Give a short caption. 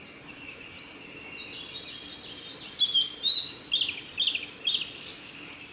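Male blue-and-white flycatcher singing.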